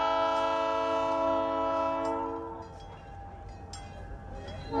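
Train horn sounding, several notes at once: one long blast of about three seconds, then a second blast starting near the end.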